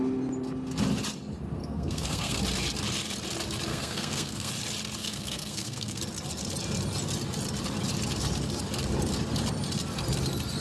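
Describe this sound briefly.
Industrial shredders at work, in separate clips. A shredder's motor hums steadily while a sledgehammer sits on its toothed roller.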